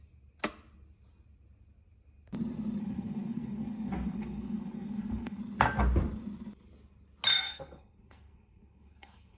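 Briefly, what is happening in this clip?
Teaspoon, glass jar and ceramic mug clinking and knocking on a kitchen counter.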